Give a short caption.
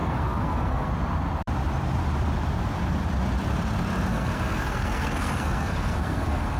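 Road traffic on a city street: a steady low rumble of passing vehicles.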